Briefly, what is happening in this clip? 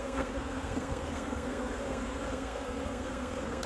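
Steady buzzing of a large mass of honey bees, many of them flying, around a shaker box full of freshly shaken bees. A few faint ticks are scattered through it.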